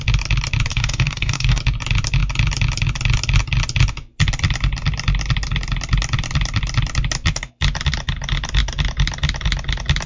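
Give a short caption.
Fast typing on a Machenike K500F mechanical keyboard with G.Rule crystal translucent polycarbonate OEM-profile keycaps: a dense, steady clatter of keystrokes. It is broken by several brief cuts to silence.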